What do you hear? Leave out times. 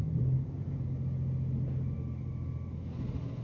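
Diesel railcar heard from inside the passenger cabin.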